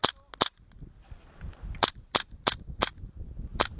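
Airsoft pistol firing eight sharp shots: three quick ones at the start, then after a pause four in a steady run about a third of a second apart, and a last one near the end.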